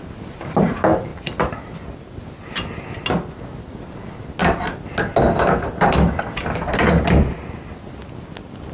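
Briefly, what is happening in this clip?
Price Pfister shower valve stem being turned by hand into its threaded fitting in the wall.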